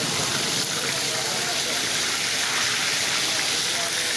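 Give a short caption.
Fish deep-frying in a large wok of hot oil: a faint, steady sizzle.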